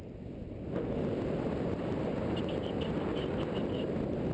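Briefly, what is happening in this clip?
Wind buffeting the action camera's microphone during paraglider flight.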